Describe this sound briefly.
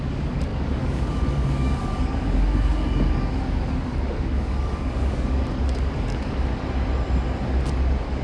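Steady low rumble of road traffic and construction machinery, with a few faint tones coming and going.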